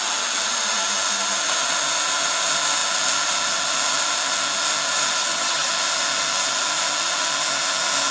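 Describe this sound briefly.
Pulsed MIG/MAG welding arc from an EWM Picomig 180 Puls inverter welder laying a bead: a steady, even buzzing hiss with no spatter crackle.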